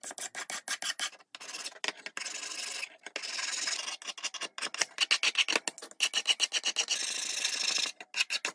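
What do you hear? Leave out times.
Hand file rasping across the steel shaft of an old screwdriver in quick, repeated back-and-forth strokes.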